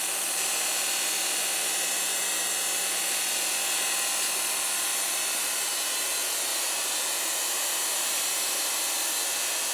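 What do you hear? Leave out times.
Cincinnati Heald 273A internal grinder's grinding spindle running at speed: a steady, loud whine and hiss from the machine.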